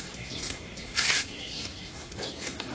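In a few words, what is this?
birds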